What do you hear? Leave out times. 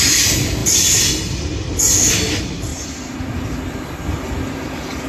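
Double-deck TGV Duplex high-speed trainset rolling past along the platform.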